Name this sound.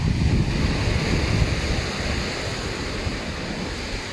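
ocean waves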